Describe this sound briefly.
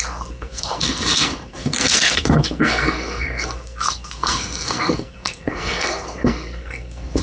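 A person chewing and eating French fries close to the microphone.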